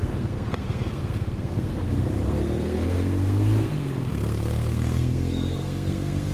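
A motor vehicle's engine running, its pitch rising over a couple of seconds and then dropping about three and a half seconds in.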